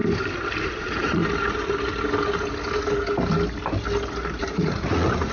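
Gasoline pouring in a steady stream from a Stihl MS 390 chainsaw's tipped-up fuel tank into a glass jar as the tank is drained, with a few light knocks.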